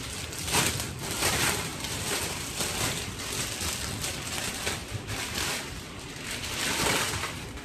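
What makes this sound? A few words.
plastic bag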